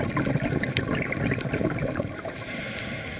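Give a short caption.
Muffled underwater noise through a camera housing.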